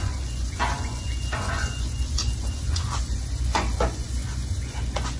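Sausages and pancakes sizzling on a Blackstone steel flat-top griddle, with irregular clicks and scrapes of metal tongs against the griddle top as the sausages are slid over.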